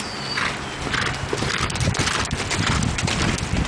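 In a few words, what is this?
horse hooves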